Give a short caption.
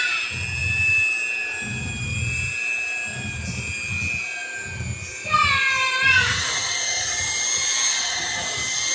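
Electric hand mixer running steadily with a high motor whine as its beaters churn thick batter, with irregular low thumps from the beaters working the mix.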